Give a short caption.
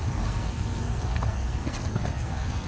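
Footsteps of a person and a dog walking on a paved path.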